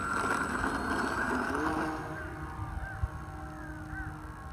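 Electric motor and propeller of an E-flite T-28 Trojan RC plane whining at full throttle on takeoff, its pitch rising in the first two seconds and then fading as the plane climbs away. Wind rumbles on the microphone.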